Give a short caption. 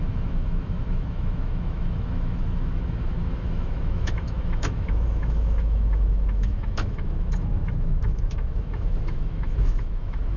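Mercedes-Benz Atego truck's diesel engine and road noise heard inside the cab while driving: a steady low rumble whose engine note drifts up and down with speed. A few sharp clicks come through at irregular moments.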